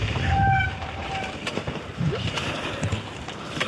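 Mountain bike rolling over a rough trail: a low tyre rumble with knocks and rattles from the bike, and a brief high squeal about half a second in.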